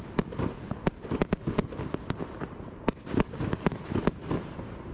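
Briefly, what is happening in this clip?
Aerial fireworks display.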